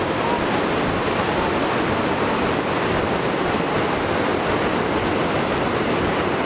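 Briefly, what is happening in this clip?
Whitewater rapids rushing in a loud, steady, even roar.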